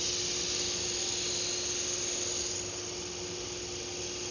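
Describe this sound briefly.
Belt grinder running with a steady hum while a nakiri blade is ground against a 120-grit belt.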